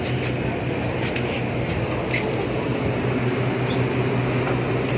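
Steady hum and air rush of running split-type air-conditioner outdoor units, with a low droning tone throughout. A few light footsteps on concrete click over it.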